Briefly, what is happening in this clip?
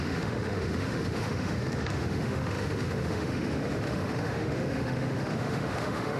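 A group of classic racing motorcycles running loudly together, engines blipped as the bikes ride off one after another.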